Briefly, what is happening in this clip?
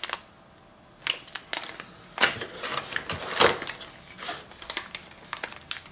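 Clear plastic parts bags crinkling and crackling as they are handled and turned over in the hands.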